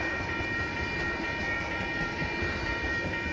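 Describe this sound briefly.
Union Pacific intermodal freight train's container cars rolling past: a steady rumble and rattle of steel wheels on the rails, with a steady high-pitched tone over it.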